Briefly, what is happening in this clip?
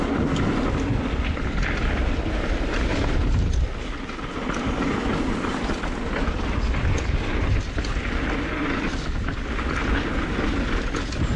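Downhill mountain bike rolling fast over a rough dirt trail: tyres crunching over dirt and stones, with the bike rattling and clattering over bumps.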